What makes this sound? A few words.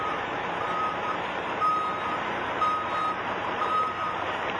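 reversing alarm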